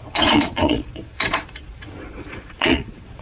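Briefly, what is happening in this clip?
Light, irregular metallic clicks and clinks of brake pad retaining pins and the pad spring clip being handled and slid into a Brembo caliper from a Hyundai Genesis Coupe.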